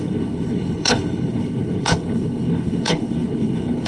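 Wall clock ticking loudly, four sharp ticks about one second apart, over a low steady hum.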